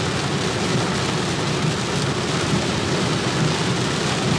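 Heavy rain pouring steadily onto a moving car, heard from inside the cabin as an even hiss, with the car's tyres and road noise mixed in beneath.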